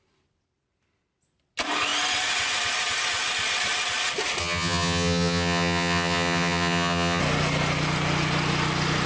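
Portable generator engine fed by propane. After near silence it comes in suddenly about one and a half seconds in, rises in pitch about four and a half seconds in and settles into a steady governed run.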